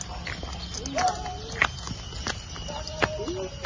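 Footsteps on a dry dirt path strewn with leaves, several sharp irregular crunches and scuffs, with faint short calls or voices in the background.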